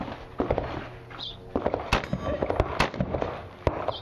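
Rifle shots fired at steel targets: about six sharp cracks, spaced unevenly from under half a second to about a second apart.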